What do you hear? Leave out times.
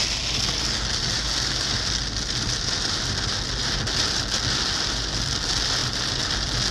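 Storm rain hitting the windscreen and body of a moving car, heard from inside the cabin as a steady hiss of countless small drop impacts, over the low, even rumble of the car on the road.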